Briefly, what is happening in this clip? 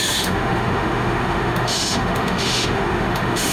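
Hobby servos in a 3D-printed robotic hand whirring in about six short bursts as the fingers close and open, some bursts ending in a falling whine, over a steady low hum.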